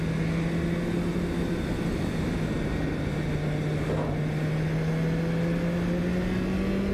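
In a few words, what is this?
motorcycle engine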